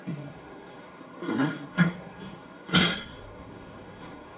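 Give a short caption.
Cooking pots, pans and lids knocking and clattering on a stovetop: a handful of short clanks spread through.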